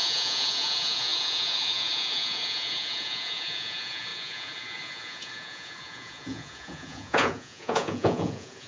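Air hissing into a Harvest Right freeze dryer's vacuum chamber through the opened air-release valve, fading steadily as the chamber comes back up to room pressure at the end of a run. Near the end, a few sharp clicks and knocks from the door handle being worked.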